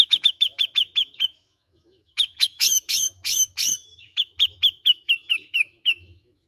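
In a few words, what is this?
bulbul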